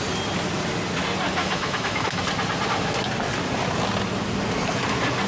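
A car engine running slowly, heard from inside the cabin while the car creeps through a parking area. A brief run of quick ticks comes about a second in, and a single sharp click a little later.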